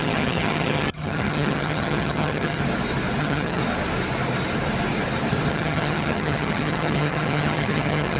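Steady low engine rumble and hiss heard from inside a parked bus cabin, with a brief drop about a second in.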